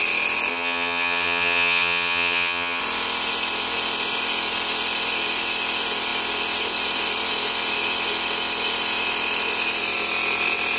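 Omron C17 compressor nebulizer running steadily: an even motor hum with air hissing through the mask's medicine cup while a nebulizer inhalation is under way.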